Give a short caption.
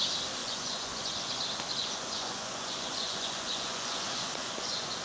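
Outdoor courtyard ambience: small birds chirping in quick, repeated short calls over a steady background noise.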